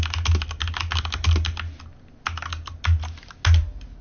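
Fast typing on a computer keyboard. A dense run of keystrokes lasts about two seconds, there is a brief pause, and a few more keys follow. Then comes one harder keystroke near the end: the Enter key sending the command.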